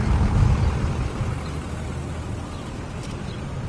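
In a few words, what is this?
bus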